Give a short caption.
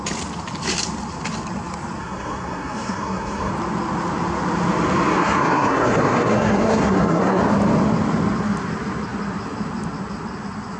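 A motor vehicle passes.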